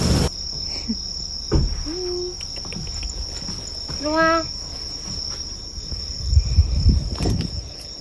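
An insect, cricket-like, singing one continuous steady high-pitched note in a grassy garden at night. A brief voice-like sound comes about halfway through, and a few soft low thumps come near the end.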